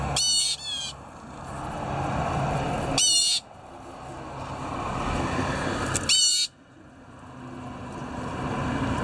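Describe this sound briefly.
Blue jay calling.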